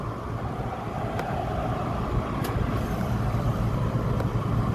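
Steady low mechanical hum, like a nearby engine running, with a few faint short clicks of the controller's push buttons as the days are stepped through, most of them just before the end.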